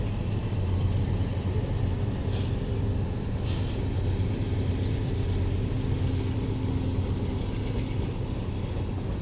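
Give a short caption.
A consist of several diesel freight locomotives rolling past, with a low engine rumble and the running noise of wheels on rail that slowly fades.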